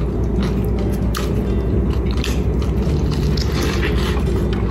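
A person chewing and biting into a sesame-bun cheeseburger, with short wet mouth clicks scattered through.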